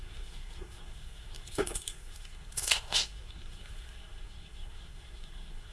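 A utensil scooping soft cream cheese (requeijão): two brief scraping, squishing sounds about one and a half and two and a half seconds in, over a faint steady low hum.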